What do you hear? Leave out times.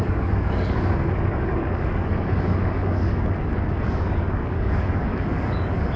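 Steady low hum of a distant engine over a constant outdoor noise floor, with a few faint high chirps.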